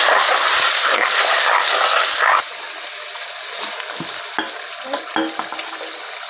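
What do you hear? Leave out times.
Onions and spice masala frying hard in hot oil in a kadai.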